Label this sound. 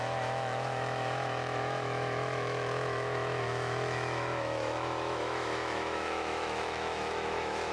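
buggy engine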